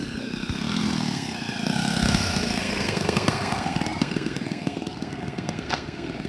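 Engine and propeller of a large radio-controlled model airplane making a low landing pass, loudest about two seconds in and fading as it settles onto the runway. Two short knocks sound near the end.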